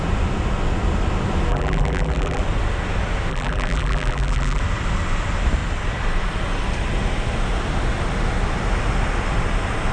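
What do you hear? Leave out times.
Steady rushing noise of an Airbus A350 in flight, heard inside the flight deck: airflow and engine noise, heaviest in the low end and unchanging throughout.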